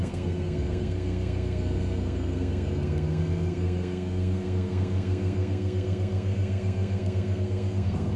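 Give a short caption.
Tuned 1000+ bhp Audi S3 engine under load, revving hard in repeated climbs in pitch, with drops between them like gear changes. In places it breaks into a fast pulsing stutter.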